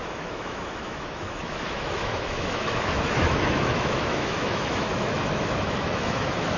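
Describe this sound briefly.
Small waves breaking and washing up a sandy shore.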